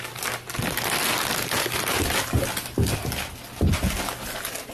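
Footsteps thumping irregularly on the floor as a child walks, with rustling from a carried bag and the phone being handled.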